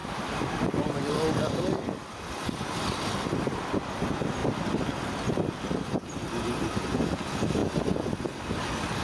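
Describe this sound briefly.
Street traffic and road noise heard from an open pedicab on the move, with a car passing and wind and handling noise on the microphone.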